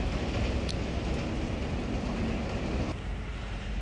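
Steady low rumbling noise, easing slightly about three seconds in, with one brief high squeak just before one second.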